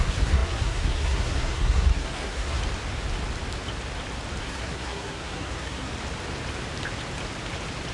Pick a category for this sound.
Soundscapes > Nature